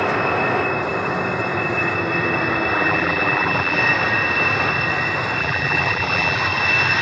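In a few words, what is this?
jet engine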